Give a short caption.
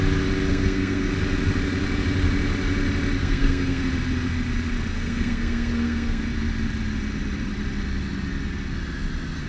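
Sport motorcycle engine heard from the rider's own bike while riding, with wind rumbling on the microphone. The engine note sinks slowly as the bike slows.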